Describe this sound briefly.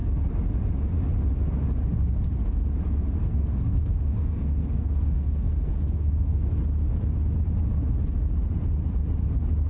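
Car driving along at a steady speed: a constant low rumble of engine and road noise with no change in pace.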